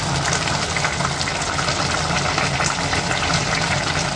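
Pot of rice and bitter field bean khichdi bubbling faintly and steadily, its water almost cooked off.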